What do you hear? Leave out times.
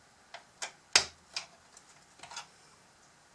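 Scattered sharp clicks and knocks of a Bruder CAT D11 toy bulldozer's hard plastic body parts being handled and worked at while it is taken apart.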